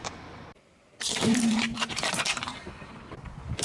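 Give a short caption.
A car tyre rolling over and crushing a series of small objects, heard as several separate crunches and sharp cracks.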